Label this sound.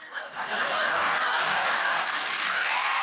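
audience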